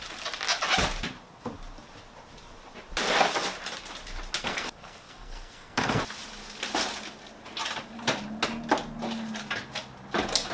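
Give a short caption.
Groceries being handled and unpacked from a plastic crate: an irregular run of knocks, clatter and rustling.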